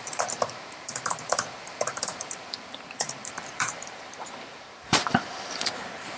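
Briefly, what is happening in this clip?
Computer keyboard typing: a run of short, irregular key clicks.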